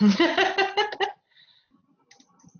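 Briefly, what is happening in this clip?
A woman laughing over a video-call connection.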